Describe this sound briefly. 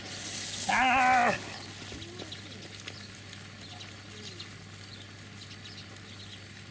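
Oscillating garden sprinkler with a turbine motor spraying water through its row of nozzles.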